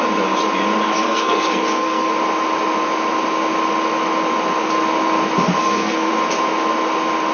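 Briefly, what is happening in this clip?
Steady hiss of an open communications audio feed with no one talking, carrying two constant electrical tones, one low and one higher.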